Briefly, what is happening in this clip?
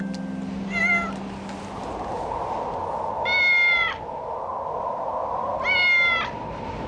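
A cat meowing: one short faint meow.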